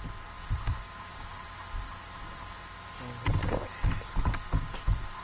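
Typing on a computer keyboard, heard as irregular dull low knocks with a sharper cluster of clicks about three and a half seconds in.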